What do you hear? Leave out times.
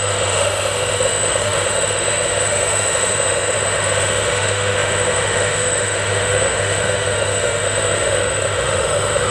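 Challenger MT865C tracked tractor's 18-litre six-cylinder Cat diesel running steadily under load while pulling a reversible plough.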